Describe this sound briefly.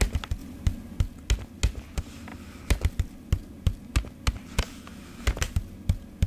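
Close-miked rhythmic tapping on a hard object, in short runs of quick taps with brief pauses between them. Each tap has a sharp click on top of a dull thud.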